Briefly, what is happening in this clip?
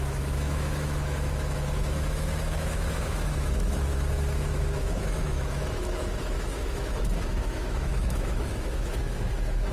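Cummins diesel engine of a 2005 Autocar Xpeditor garbage truck, heard from inside the cab while driving.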